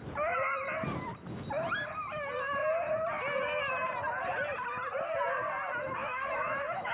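Several hunting dogs baying and howling together, their overlapping wavering calls running almost without a break.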